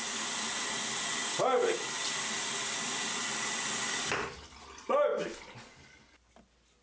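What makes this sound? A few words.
water tap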